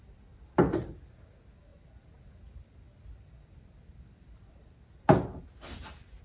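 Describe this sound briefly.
Mostly quiet room with a few brief knocks.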